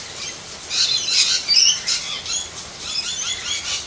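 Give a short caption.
A flock of parrots screeching and chattering in harsh bursts.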